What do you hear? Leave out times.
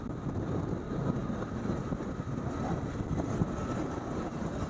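Motorcycle riding along: a steady mix of engine, road and traffic noise with wind on the microphone.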